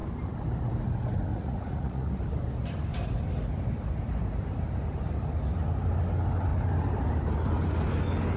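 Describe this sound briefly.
Street traffic.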